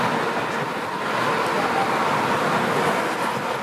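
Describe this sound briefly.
Steady city street noise: traffic running continuously, with a faint steady hum through it.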